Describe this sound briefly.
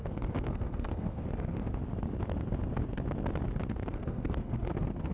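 Loud, steady wind rush buffeting the microphone of a motorcycle riding at road speed, with the Triumph Tiger 800 XCx's three-cylinder engine running underneath.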